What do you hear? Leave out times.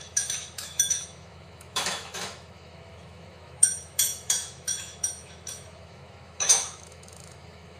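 Spoon clinking and scraping against a glass bowl as chopped vegetables are stirred, in irregular sharp clinks over a steady low hum.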